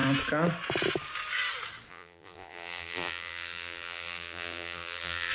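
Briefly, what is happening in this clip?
Toy drill's small motor and plastic gears whirring steadily.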